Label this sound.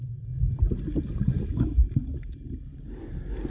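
underwater water noise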